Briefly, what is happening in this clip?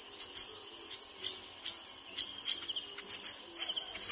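Steady high trilling of insects, overlaid by quick runs of short, sharp high chirps from bulbul nestlings begging at the nest.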